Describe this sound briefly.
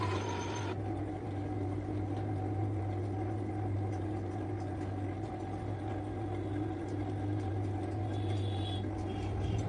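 A machine motor running with a steady low hum.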